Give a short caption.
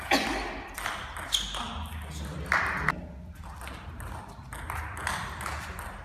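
Table tennis ball clicking sharply as the two players hit it back and forth in a rally, each stroke and table bounce a separate click.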